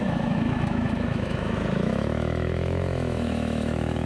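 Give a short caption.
Mini bike's small single-cylinder engine running hard under the rider, its pitch rising and falling again and again as the throttle is opened and eased off.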